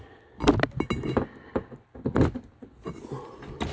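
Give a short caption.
Handling noise from a phone camera and its mount being repositioned: a run of sharp plastic clicks and knocks.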